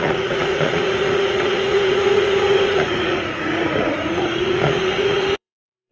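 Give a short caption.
Electric hand mixer running steadily, its beaters whirring through a creamed butter-and-egg batter in a plastic bowl.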